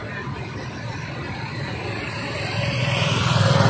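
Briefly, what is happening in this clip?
A motor vehicle passing by on the road.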